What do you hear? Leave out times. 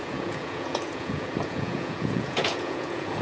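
Instant noodles being slurped and eaten with forks.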